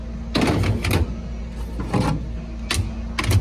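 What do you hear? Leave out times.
Cordless power tools being pulled one after another out of a rack of PVC pipe holders in a drawer. The plastic tool bodies clack and knock against the PVC at irregular intervals, about a dozen times.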